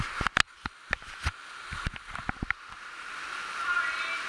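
Underground cave stream rushing steadily, with a quick flurry of sharp knocks and bumps in the first three seconds.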